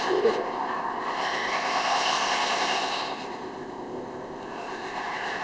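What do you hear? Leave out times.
Radio-controlled toy tank driving on asphalt.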